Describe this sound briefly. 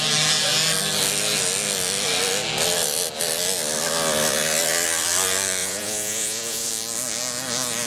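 Small two-stroke engines of retro mopeds buzzing and revving around a dirt motocross track, several at once, their pitch rising and falling as the riders accelerate and ease off.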